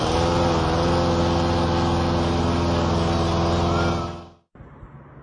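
Walk-behind lawn mower's small engine running steadily and loudly, then stopping abruptly about four and a half seconds in.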